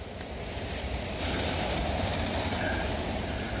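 A soft rustling hiss with no distinct strikes, swelling slightly about one and a half seconds in and easing near the end.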